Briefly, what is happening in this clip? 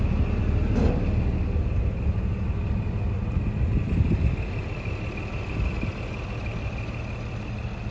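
Scania G420 hook-lift truck's 12-litre straight-six diesel idling steadily.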